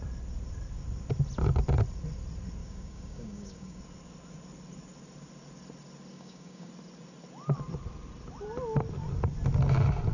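Wind buffeting a camera mounted on the outside of a moving car, over low road noise: strong gusts near the start and again near the end, easing off in the middle. A short wavering call is heard about seven and a half seconds in.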